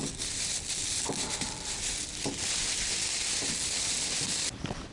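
Plastic bag rustling and crinkling as it is handled, with a few light knocks, stopping abruptly near the end.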